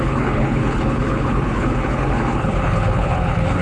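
Tractor engine running steadily, driving a hay tedder, with an even low hum and no change in speed.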